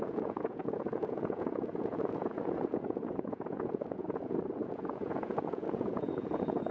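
Airflow from an Arno Xtreme Force Breeze VB40 40 cm fan on its lowest speed blowing across the microphone: a steady, loud rush of wind noise with constant irregular buffeting.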